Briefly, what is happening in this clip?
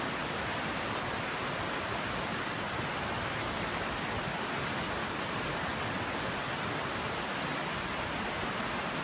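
Shallow, rocky river flowing fast over stones and small rapids: a steady, unbroken rush of water.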